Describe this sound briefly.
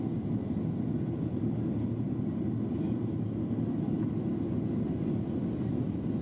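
Steady cabin noise of a Boeing 737-700 in flight, heard from a window seat inside the passenger cabin: an even, low rumble of engines and airflow.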